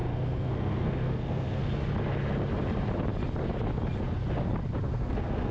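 Side-by-side utility vehicle running over a dirt track, its steady engine hum easing off about a second in, with wind rumbling on the microphone.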